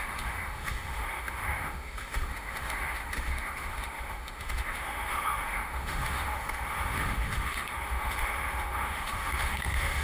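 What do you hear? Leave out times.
Wind buffeting a helmet-mounted camera's microphone.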